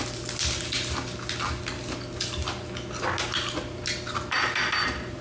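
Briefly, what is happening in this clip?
Close-up eating sounds: chewing and crunching of fresh greens and sticky rice, a string of irregular crunches and mouth clicks.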